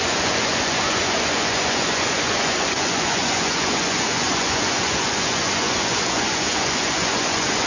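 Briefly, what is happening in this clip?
Steady rush of water pouring over the terraced travertine steps of Dunn's River Falls.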